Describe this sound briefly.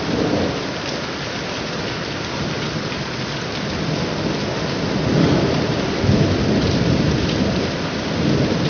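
Steady rain with rolling thunder from a thunderstorm.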